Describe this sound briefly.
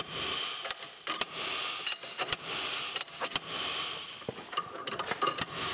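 Light metal clicks as the slide hammer's adapter is snugged onto the hub.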